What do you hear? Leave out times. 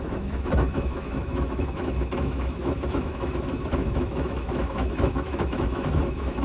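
Gorenje WNEI front-loading washing machine in its main wash.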